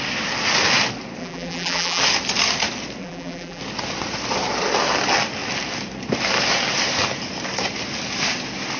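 Clear plastic film and bubble wrap crinkling in bursts as a shrink-wrapped cardboard box is handled and turned over, loudest about one and a half seconds in, with a couple of short sharp clicks later on.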